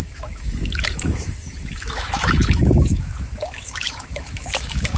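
Water sloshing and splashing around a person wading waist-deep in a muddy pond, in uneven surges, loudest about halfway through.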